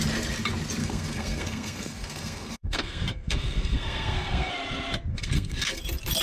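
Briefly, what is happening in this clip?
Horse-drawn logging fore cart hauling a log over snow: a rough, low rumble of the rolling wheels and dragged log, with chains clinking now and then. The sound stops and starts abruptly several times.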